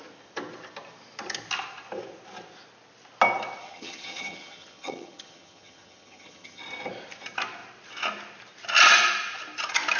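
Metal clinks, knocks and scrapes as a brake caliper is handled and moved over the rotor, with a sharp knock about three seconds in and a burst of scraping and clattering near the end.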